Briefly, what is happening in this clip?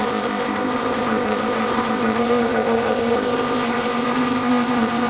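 Craftsman 5-horsepower chipper vac running steadily under its own engine, its vacuum fan spinning. It holds one unchanging pitch throughout.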